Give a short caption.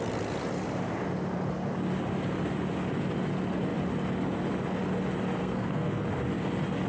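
Motorcycle engine running at a steady cruising speed over a loud, steady rushing noise.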